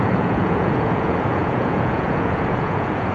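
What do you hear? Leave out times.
Jet airliner engine noise, a broad steady rush that fades slowly.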